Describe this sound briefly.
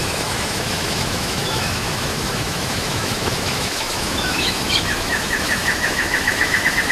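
Waterfall rushing steadily, with small birds calling over it.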